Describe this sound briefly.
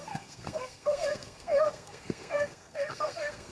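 Hounds baying in a quick, continuous run of short yelping calls, the cry of a pack giving tongue as it runs a rabbit's trail.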